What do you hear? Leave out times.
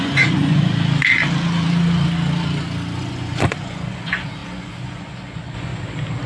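Plastic toy food and dishes knocking and clattering as they are handled, a handful of separate sharp clicks and knocks.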